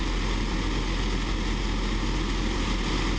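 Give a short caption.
Fairchild J44 turbojet running steadily on a ground test stand: a loud, even rush that holds the same level throughout, with no spool-up or wind-down.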